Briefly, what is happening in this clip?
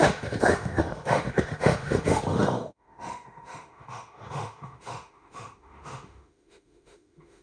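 French bulldog grumbling in quick pulses while being cuddled.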